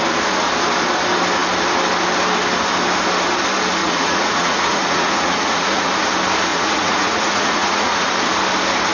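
Countertop electric blender running loud and steady with a constant hum, grinding corn kernels into a thick mash, fed a little at a time so as not to overload and burn out its motor. It is switched off about a second before the end and winds down quickly.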